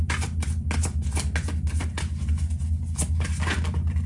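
A tarot deck being shuffled by hand, the cards slapping and sliding in quick irregular strokes, several a second, over a steady low hum.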